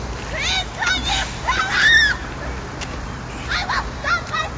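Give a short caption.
Honking bird calls in two bouts.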